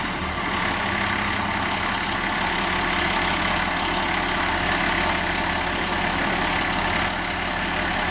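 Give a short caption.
Aerial ladder fire truck's diesel engine running as the truck pulls away and turns, the pitch rising as it works.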